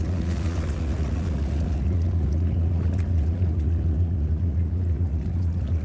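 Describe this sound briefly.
Steady low drone of a boat's engine running at speed, over the rush of water and wind noise on the microphone.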